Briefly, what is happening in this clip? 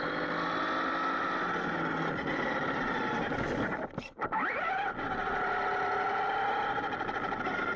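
Traxxas Rustler VXL RC truck's electric brushless motor and gear drive whining, the pitch rising and falling as the throttle is worked, heard up close from on board the truck.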